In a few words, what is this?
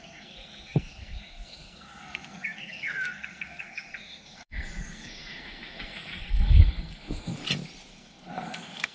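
birds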